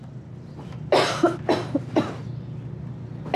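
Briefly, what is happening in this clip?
A person coughing.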